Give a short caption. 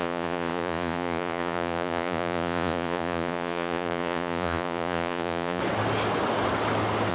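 River water flowing steadily, a continuous even rush, with a few brief clicks scattered through it.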